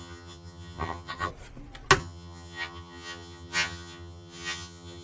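Scattered sharp clicks and light knocks from glass slides and the microscope being handled, with one louder knock about two seconds in, over a low steady hum.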